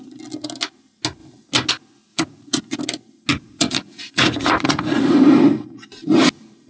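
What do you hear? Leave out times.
Small metal magnetic balls clicking and snapping together as strands of them are handled and joined, in irregular bursts of sharp clicks with stretches of rubbing and rolling noise between them.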